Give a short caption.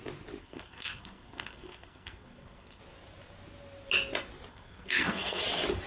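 A person eating spicy instant noodles and roast chicken: chewing and mouth smacks with short clicks of a fork on the plate.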